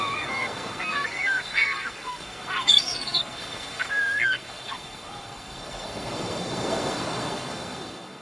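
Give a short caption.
Surf washing on a shore, swelling and easing.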